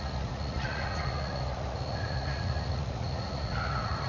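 Insects trilling, one steady high-pitched trill with a few faint shorter calls now and then, over a low background rumble.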